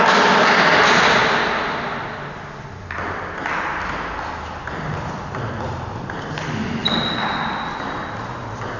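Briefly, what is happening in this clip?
Table tennis ball being hit back and forth in a rally, a running series of sharp clicks of ball on bat and table, with a few short high squeaks.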